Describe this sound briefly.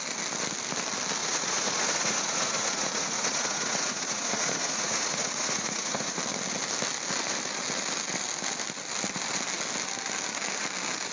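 Fireworks shooting crackling stars: a dense, steady crackle of many small pops with no single large bang.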